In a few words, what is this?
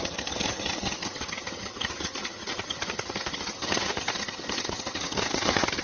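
electric arc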